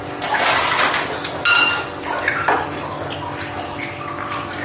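Tableware clinking at a meal: about two seconds in, a plate or glass is knocked with a short ringing clink, and a lighter knock follows a second later, after a second or so of rustling noise.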